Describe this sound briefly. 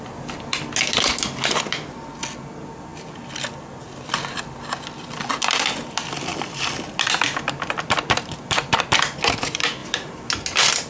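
Crinkling and crackling of a foil powder sachet being handled and opened, in several bursts, with small clicks of plastic toy pieces.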